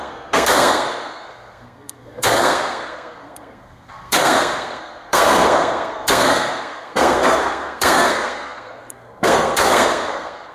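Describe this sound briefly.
Gunshots in an indoor shooting range, among them those of an 1895 Nagant revolver. About a dozen sharp cracks come at irregular intervals, each trailing off in a long echo.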